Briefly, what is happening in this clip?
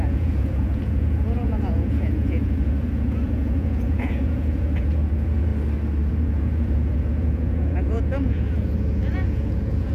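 Steady low engine hum from fast ferries docked at the pier, with the chatter of a crowd of passengers walking past.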